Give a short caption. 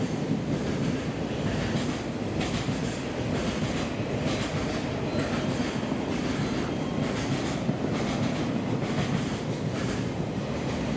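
JR Freight DF200 diesel-electric locomotive approaching and passing with a steady engine drone.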